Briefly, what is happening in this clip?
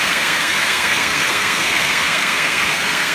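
Heavy rain pouring steadily onto wet paving and trees: an even, unbroken rush of downpour that keeps the same strength throughout.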